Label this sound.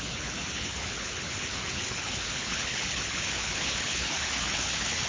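waterfall fountain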